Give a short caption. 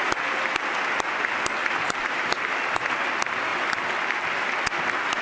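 A large audience applauding steadily, the dense clapping of many hands holding at an even level throughout a long standing ovation.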